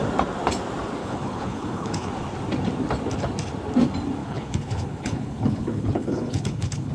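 15-inch narrow-gauge passenger train running along the line, heard from on board: a steady rumble of the carriages with irregular sharp clicks from the wheels on the track.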